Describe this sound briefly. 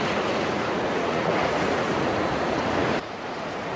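Ocean waves washing and breaking with wind, swelling and easing in loudness.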